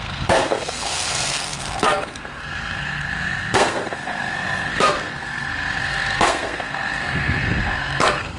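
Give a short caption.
Black Cat 'Catastrophe' firework going off.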